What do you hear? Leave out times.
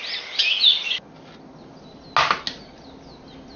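Garlic and dried chilli frying in olive oil in a metal pan as a fork stirs them.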